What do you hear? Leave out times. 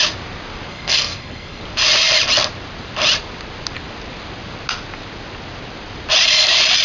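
Small servo motor whirring in short runs as it turns the knob of an air pressure regulator to set the cannon's piston pressure.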